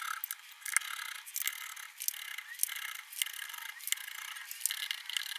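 Hand-held manual can opener cranking around the rim of a metal can: a quick, irregular run of metallic clicks and scraping as the cutting wheel works through the lid. It sounds thin, with no low end.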